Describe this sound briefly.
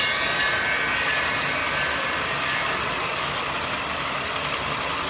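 Model trains rolling past close by on the layout's tracks: a steady running noise of wheels on rail and motors.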